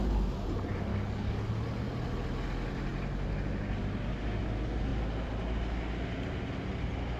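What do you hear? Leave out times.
Street traffic.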